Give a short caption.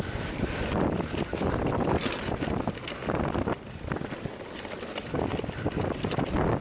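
Mountain bike riding fast down a dirt forest trail: wind buffeting the microphone, tyres rolling over dirt, and the bike rattling and knocking over bumps throughout.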